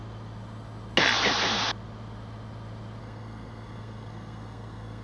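Steady low drone of a Cirrus SR20's engine and propeller in flight, heard through the cockpit audio feed. About a second in comes a brief, clipped burst of voice over the intercom or radio.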